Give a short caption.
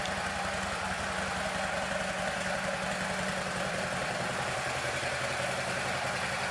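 A few light clicks and handling noises.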